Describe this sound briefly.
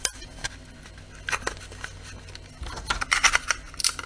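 Plastic pry tool working along the seam of a small handheld fan's plastic housing: scattered clicks and scrapes.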